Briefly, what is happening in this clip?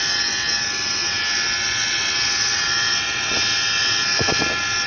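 Philips BT3221/15 cordless beard trimmer running with a steady, even buzz. Its bare blade, with no comb fitted and set to zero, cuts stubble on the chin and neck. The motor is running smoothly.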